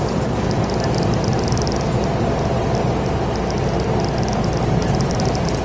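Scania G410 lorry's diesel engine and tyre noise heard from inside the cab while driving at steady speed: a constant low rumble with faint rattles on top.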